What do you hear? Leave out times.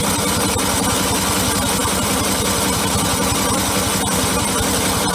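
Electric starter cranking the choked 16-horsepower Kohler Command engine of a 1997 Simplicity Coronet riding mower on a cold start, turning it over at a fast even rhythm without it catching.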